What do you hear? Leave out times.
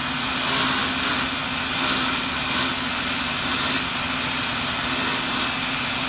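Angle grinder fitted with a sanding disc running steadily, with a small wooden piece pressed against it again and again: a steady motor hum under a rasping hiss that swells with each pass.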